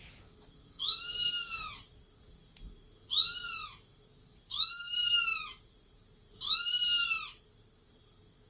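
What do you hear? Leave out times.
Cat meowing.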